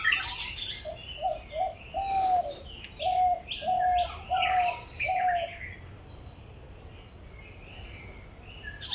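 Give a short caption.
Several birds chirping and calling.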